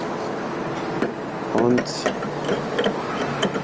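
A few short, sharp clicks and knocks of a metal fuel-pump nozzle being handled and pushed into a car's filler neck, over a steady low hum.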